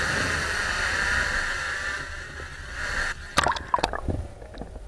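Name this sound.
drone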